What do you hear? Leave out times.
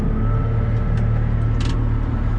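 A John Deere 7600 tractor's diesel engine running, heard from inside the cab, with a PTO-driven batwing rotary mower attached.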